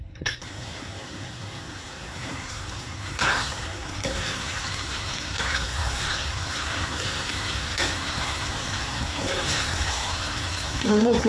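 Sliced raw mango frying and sizzling in a wok while it is stirred with a steel spoon, the spoon clicking sharply against the pan a few times. Near the end there is a short pitched, voice-like sound.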